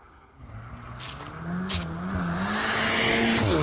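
VW Golf 7 R's turbocharged 2.0-litre four-cylinder under hard acceleration: the engine note comes in, climbs in pitch and loudness, then falls away sharply near the end, with a sharp crack about two seconds in.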